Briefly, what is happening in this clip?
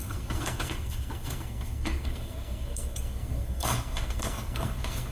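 Scattered clicks and light knocks of a screwdriver and hands working on a plasma TV's circuit boards and metal chassis, over a low steady hum.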